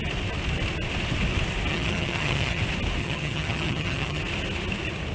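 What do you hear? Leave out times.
Typhoon wind and rain: a steady rushing hiss.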